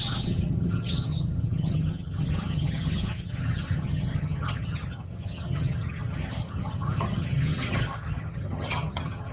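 A bird's short, high chirps, repeated several times at irregular gaps of one to three seconds, over faint outdoor background noise.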